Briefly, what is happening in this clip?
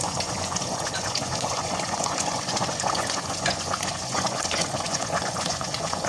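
Palm-oil soup boiling in a pot, bubbling and popping steadily, stirred with a wooden spoon.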